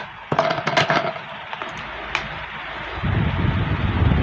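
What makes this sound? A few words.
standing fan pole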